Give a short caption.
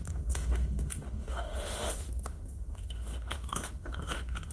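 Close-miked chewing of rice and chicken curry eaten by hand, with many short wet smacks and mouth clicks.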